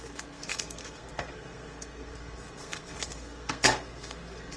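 Trading-card packs and cards being handled on a tabletop: scattered light clicks and rustles, with one sharper, louder click a little under four seconds in.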